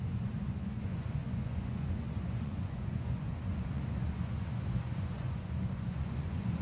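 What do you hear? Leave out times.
A motor boat's engine running with a steady low drone, heard inside the wheelhouse.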